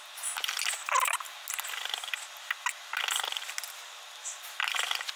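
Small clicks and scratchy scrapes of a precision screwdriver turning tiny screws into a Samsung Galaxy S20's internal cover. They come as a few short bursts a second or two apart, with one sharp click about two and a half seconds in.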